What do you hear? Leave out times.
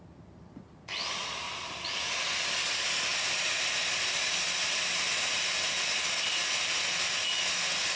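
Corded angle grinder cutting through a steel motorcycle side stand, a steady harsh grinding hiss.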